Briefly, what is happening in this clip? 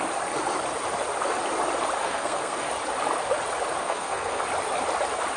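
Shallow stream flowing steadily over rocks: a continuous rushing, babbling water sound.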